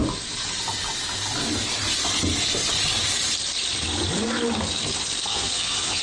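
Water running steadily from a pull-down kitchen faucet's spray head into a stainless steel sink, the stream splashing on the sink bottom, with a small click about two and a half seconds in.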